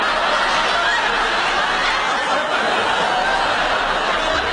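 Studio audience laughing, a steady crowd laugh that holds through the whole moment.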